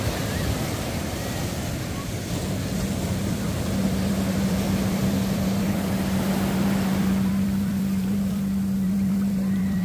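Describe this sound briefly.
Surf breaking and washing up the beach in repeated surges, with wind buffeting the microphone.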